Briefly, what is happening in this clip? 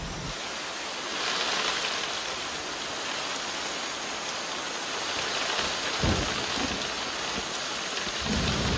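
Tropical rain falling steadily on forest foliage.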